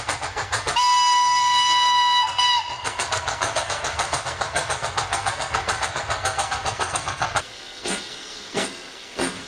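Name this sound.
steam locomotive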